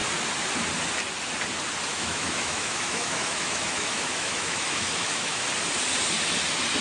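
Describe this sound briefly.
Torrential rain.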